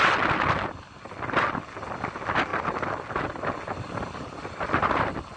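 Hidromek 230LC hydraulic excavator working under load, its diesel engine and hydraulics straining as the bucket digs and curls a scoop of soil. Gusting wind buffets the microphone in irregular swells and is the loudest sound.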